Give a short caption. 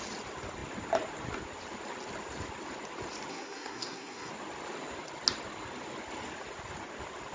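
Steady background hiss with a few light knocks and clicks as a camera-lens-shaped coffee mug and its lid are handled and set on a table.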